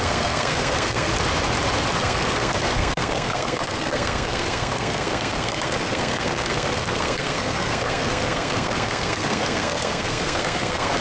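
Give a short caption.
Steady rain ambience, a recorded rain-sounds track laid over the video as background.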